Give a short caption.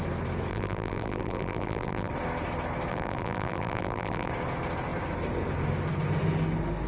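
Inside an Orion VII hybrid-electric city bus creeping in traffic.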